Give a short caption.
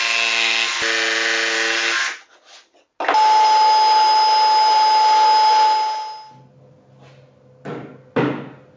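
Power tools working plywood in turn.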